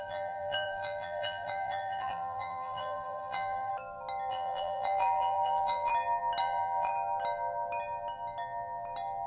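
Wind chimes ringing, with many irregular, overlapping strikes whose tones keep sounding.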